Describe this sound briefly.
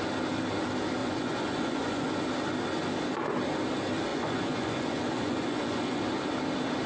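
MSP-800 multi-blade circular saw machine running and ripping glued plywood boards fed through on its driven rollers: a steady loud saw-and-motor noise over a low hum, with a few single knocks as the boards pass through.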